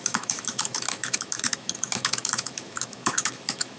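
Typing on a computer keyboard: a quick, even run of key clicks that stops shortly before the end.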